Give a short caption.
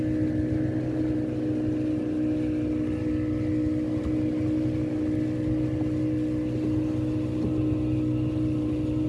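Fishing boat's engine running steadily, a constant drone that holds one speed throughout.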